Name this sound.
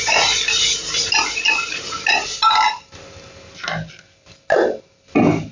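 sizzling puree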